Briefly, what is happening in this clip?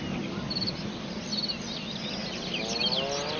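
Chorus of many songbirds singing and chirping over one another.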